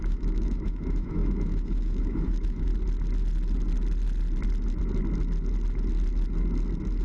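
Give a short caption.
Hardtail mountain bike riding along a fire trail, heard from its own moving camera: a loud, steady low rumble of wind buffeting the microphone mixed with tyre noise from the trail surface.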